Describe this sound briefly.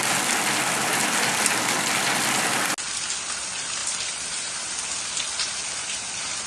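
Heavy rain pouring down on roofs and pavement, a steady hiss of falling water.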